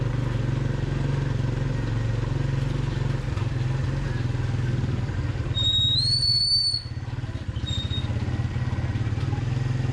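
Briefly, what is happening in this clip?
Motorcycle-and-sidecar tricycle's engine running steadily as it rides along.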